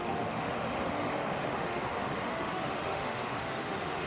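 Road traffic with heavy truck engines running steadily among passing cars.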